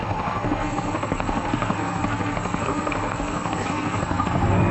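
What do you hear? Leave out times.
CNC lathe running a parting cut through a Waspaloy bar: a steady machining hiss with fine crackling throughout.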